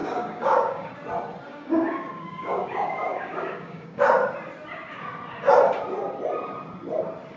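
Dogs barking in shelter kennels: loud single barks every second or so.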